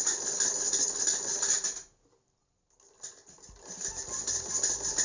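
Hand-cranked domestic sewing machine running, with a fast, even ticking of needle strokes. It stops abruptly about one and a half seconds in and starts again a little over a second later.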